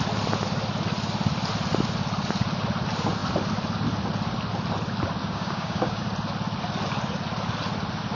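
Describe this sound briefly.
A boat engine running steadily with a low, even pulsing, over the rush and gurgle of water along the hull. There are a few faint clicks now and then.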